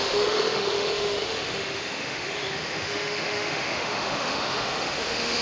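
Steady street traffic noise, with a vehicle's low hum swelling about half a second in and again near the end.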